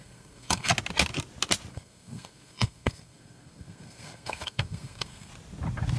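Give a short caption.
Plastic clicks, taps and rustling from a Blu-ray digipack's clear disc trays and card packaging being handled.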